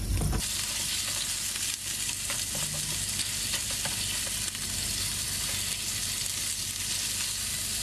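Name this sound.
frying food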